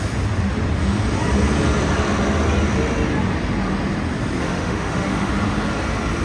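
City street traffic: cars and buses running as they move slowly past, a steady low rumble.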